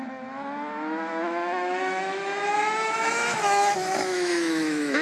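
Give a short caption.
Motorcycle engine revving hard around a circuit.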